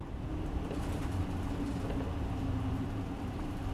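Mitsubishi Fuso Aero Star (MP35) city bus on the move, heard from inside the passenger cabin: a steady engine drone with a constant hum over low road rumble, and a few faint rattling clicks.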